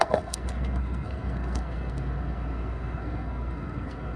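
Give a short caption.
Car engine running steadily at idle, a low even hum.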